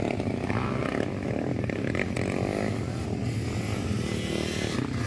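Motocross dirt bike engines running and revving as the bikes ride around the track.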